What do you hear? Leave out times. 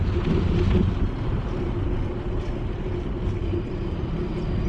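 Steady wind and rolling noise on a bicycle-mounted GoPro while riding a bike path, with car traffic on the avenue alongside.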